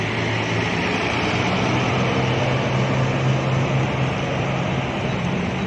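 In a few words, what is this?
bus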